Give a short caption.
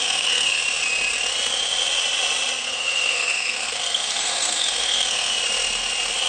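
A 960-watt corded electric chainsaw running and cutting through a tree branch, its motor whine rising and falling in pitch as it works.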